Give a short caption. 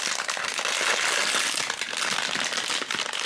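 Foil bag of a blind-box vinyl figure crinkling and tearing as it is pulled from its small cardboard box and ripped open by hand, a dense crackle with many sharp clicks.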